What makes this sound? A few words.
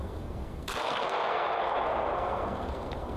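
gunshot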